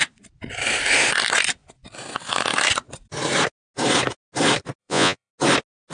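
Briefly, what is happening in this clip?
A blade cutting through moulded kinetic sand, miked right on the blade: four long, gritty cuts through a sand dome.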